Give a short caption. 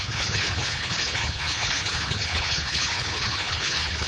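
Coal-loaded freight wagons rolling past on the track: a steady rumble with hiss from the wheels on the rails.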